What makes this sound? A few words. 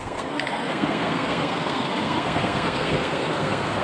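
stream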